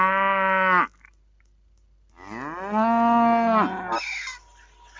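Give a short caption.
Cows mooing.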